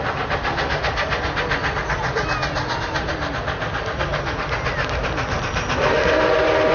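Nickel Plate Road 765, a 2-8-4 Berkshire steam locomotive, approaching with a fast, even exhaust beat. About six seconds in, its steam whistle starts blowing a loud, steady chord.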